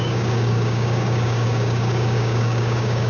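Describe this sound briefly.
GM 5.7L V8 engine of a Baldor 67 kW natural-gas generator set running at a steady governed 1800 rpm, a low, even hum that never changes speed.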